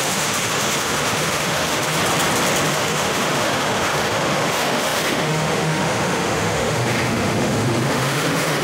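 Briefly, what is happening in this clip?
Engines of several winged sprint karts running at race speed on a dirt oval, steady and very loud throughout.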